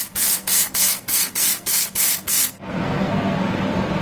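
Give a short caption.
Wet sanding by hand of a tin toy submarine's primed sheet-metal hull: abrasive paper scraping back and forth.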